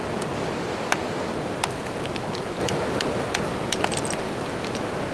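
A steel rock hammer striking an outcrop of rock: about six sharp, irregular knocks, over the steady rush of river rapids.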